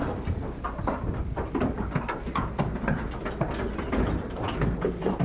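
Cattle shifting about in a double-decker livestock road-train trailer: many irregular knocks and clatters of hooves and bodies against the decks and rails, with low animal calls among them.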